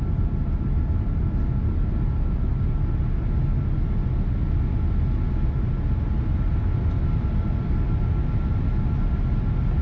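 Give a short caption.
Steady, loud rumble of an airliner's engines and airflow heard inside the cabin beside the wing.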